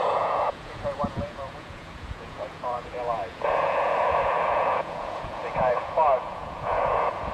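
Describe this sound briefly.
Narrow-band FM receiver audio from a Yaesu FT-817 tuned to the AO91 amateur satellite's 2 m downlink. Fragments of other amateur stations' voices break in and out between stretches of hiss as the satellite signal fades.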